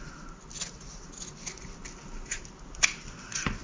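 Fabric scissors snipping through the layered seam allowance of a small cotton-and-Insul-Bright appliqué leaf, trimming it down. A series of faint, short snips at an uneven pace.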